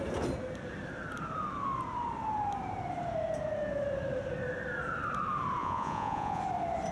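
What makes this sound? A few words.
siren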